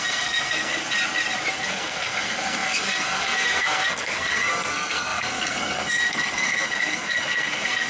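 Vintage LEGO 182 battery train running on plastic track: a steady, slightly wavering high motor whine with a light rattle and ticking from the wheels and gearing.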